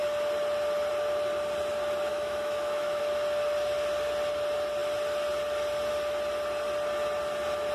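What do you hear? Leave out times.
Electric paint sprayer running steadily, its hose-fed turbine blowing air to the spray gun as paint is sprayed, with a constant whine.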